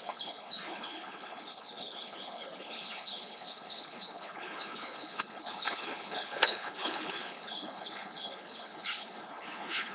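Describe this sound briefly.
Common chiffchaff singing: long bouts of quick, high, repeated notes with short pauses between them. A few harsher, lower calls from Eurasian magpies break in now and then.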